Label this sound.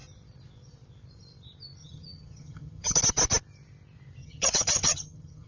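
great tit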